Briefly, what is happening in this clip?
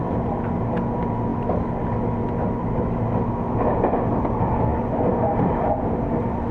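Seibu 30000 series electric train running, heard from inside the car: a steady rumble of wheels on rail with a constant hum of motor and air-conditioning tones, and a few faint knocks from the track.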